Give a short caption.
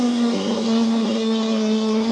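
Dodge Ram diesel pulling truck's engine under full load dragging a weight-transfer sled over a dirt track.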